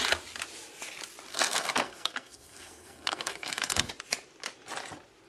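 Foil supplement sample packets crinkling and rustling as they are handled and pushed aside in a cardboard box, in irregular bursts, with a sharp knock about four seconds in.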